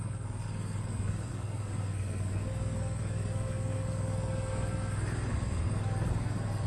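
Ford 6.7-liter turbo-diesel V8 idling steadily, with a strong low, even hum, heard from beneath the truck.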